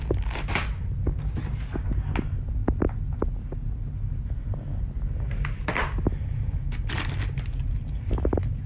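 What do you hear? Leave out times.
Cellophane-wrapped packages and a cardboard sign being handled: plastic crinkling with scattered taps and knocks, over a steady low hum.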